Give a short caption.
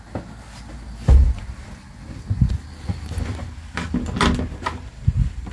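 A panelled interior door being handled as someone goes through the doorway.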